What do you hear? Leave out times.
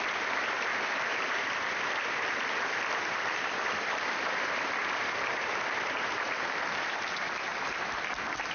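A large audience applauding.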